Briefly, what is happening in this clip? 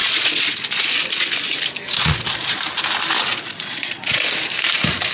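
Aluminium foil crinkling and crumpling as it is folded and pressed around a potato by hand.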